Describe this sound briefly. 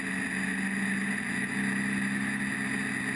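Electric quadcopter's motors and propellers humming steadily in flight, a whirring whine with a constant pitch.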